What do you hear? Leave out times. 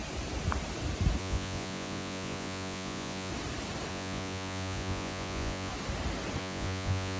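Steady rushing roar of a tall waterfall plunging into its pool, with a few brief low rumbles now and then.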